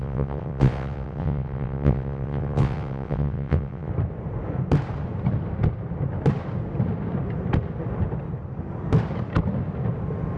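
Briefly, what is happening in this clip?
Aerial fireworks display.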